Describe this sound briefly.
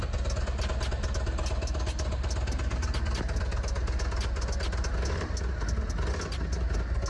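2022 Indian Chief Dark Horse's Thunderstroke 116 V-twin idling steadily through freshly fitted Indian performance slip-on mufflers, with a regular exhaust pulse.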